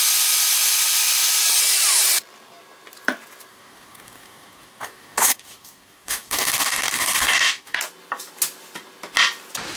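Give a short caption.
Workshop work sounds.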